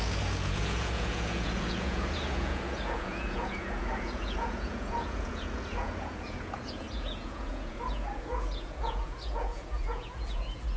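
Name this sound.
birds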